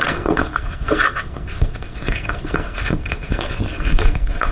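Oracle cards being leafed through in a box by hand: irregular light clicks and rustling of card against card.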